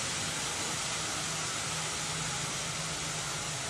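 Steady rush of splashing fountain water around the hub of the Dumbo the Flying Elephant ride, over a low, steady mechanical hum from the spinning ride.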